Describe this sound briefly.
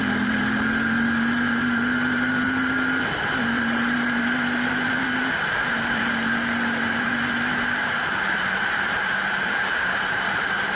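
Motorcycle riding at highway speed: steady wind rush and engine drone.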